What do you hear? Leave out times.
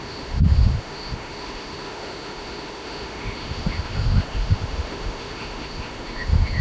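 A steady, high-pitched chorus of insects, with a few faint short bird chirps over it. Low rumbles on the microphone come and go.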